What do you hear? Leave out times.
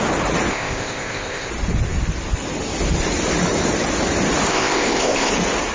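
Sea waves breaking on a pebble beach and washing back.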